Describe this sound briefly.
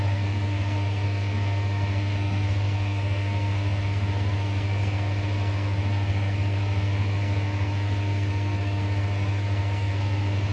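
Steady low electrical hum inside an enclosed Ferris wheel cabin, with fainter steady higher tones and an even hiss over it.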